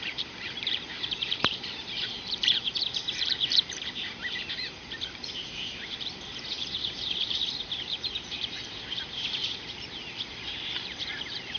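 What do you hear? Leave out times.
Wild birds chirping and trilling in a dense, unbroken chorus.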